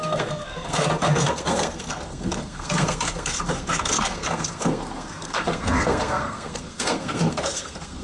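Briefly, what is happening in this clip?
Thin stainless steel strapping band being handled and bent around a pole, giving irregular metallic clicks, rattles and scrapes.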